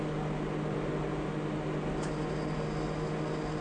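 Aftron manual-dial microwave oven running, a steady hum with the turntable turning, as it heats a cup of milk. A faint click about halfway through.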